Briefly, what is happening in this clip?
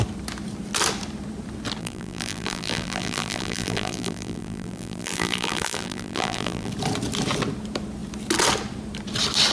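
Plastic slow-cooker liner crinkling while handfuls of chopped onion, celery and carrot are dropped into the crock pot, making irregular soft clatters and rustles. A faint steady hum sits underneath.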